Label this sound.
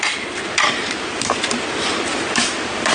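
machete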